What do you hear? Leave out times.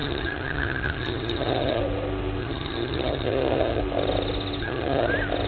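Night-time wildlife calls.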